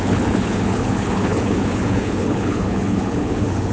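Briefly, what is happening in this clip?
Motorboat engine running with a steady low hum, over rushing water and wind on the microphone.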